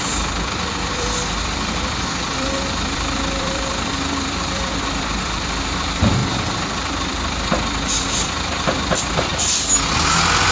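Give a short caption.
Heavy tipper truck's diesel engine running steadily with the dump bed raised.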